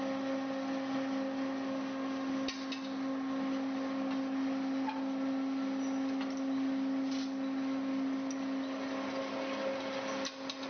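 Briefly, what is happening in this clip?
Noodle-making machine running: a steady motor hum with a constant tone.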